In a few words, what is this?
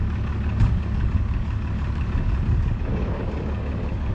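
engine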